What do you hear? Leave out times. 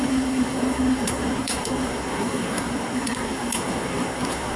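Scattered, irregular sharp clicks and scrapes of a lock pick working the pins inside an Illinois Duo padlock's keyway under light tension, over a faint steady hum.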